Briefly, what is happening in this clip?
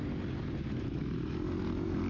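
The engine of a 2022 Gas Gas EX250F, a 250 cc four-stroke single-cylinder dirt bike, heard from on the bike while it races. The revs rise and fall continuously with the throttle and gear changes.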